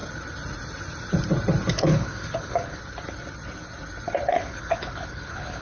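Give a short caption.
Thick tomato sauce simmering in a pot, bubbles breaking on its surface in scattered clusters of soft pops and plops.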